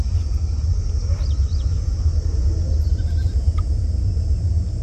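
Outdoor ambience: a steady high insect drone with a few faint bird chirps over a low rumble.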